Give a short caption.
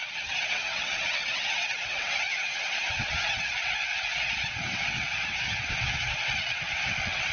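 A huge flock of white cockatoos screeching all at once: a dense, continuous, harsh din of overlapping calls.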